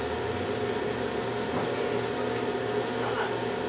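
Steady low hum with a soft hiss, an even room drone with no distinct events.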